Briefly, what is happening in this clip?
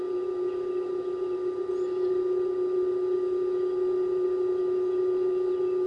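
A steady hum at one even pitch.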